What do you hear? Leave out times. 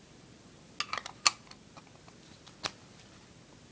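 Plastic lens cap and a 0.18x fisheye adapter lens handled and pressed together: a few sharp clicks and taps.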